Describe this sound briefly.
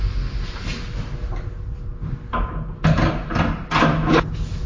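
Metal clunks and knocks as a coilover strut is worked up into a Fox Body Mustang's front strut tower: a stretch of faint handling.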